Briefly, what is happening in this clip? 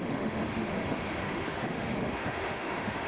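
Freight train passing close.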